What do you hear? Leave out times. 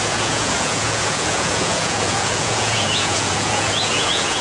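Steady hiss with a low hum and two short runs of quick, high bird chirps.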